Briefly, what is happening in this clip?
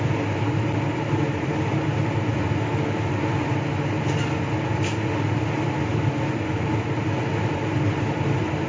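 Steady drone of a clean-air ventilation blower, with a few faint light ticks from small parts being handled.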